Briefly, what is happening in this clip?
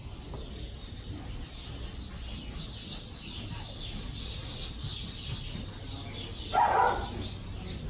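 Rubber curry comb scrubbing a shedding horse's coat in quick, scratchy strokes.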